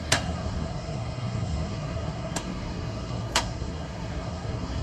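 A steady machine hum with a faint steady tone, broken by three sharp clicks, one less than a second in and two more near the middle.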